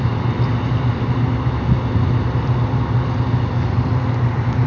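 Steady low drone of a work ship's diesel engine as the vessel passes slowly.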